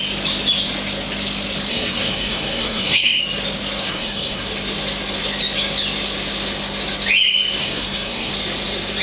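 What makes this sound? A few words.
bird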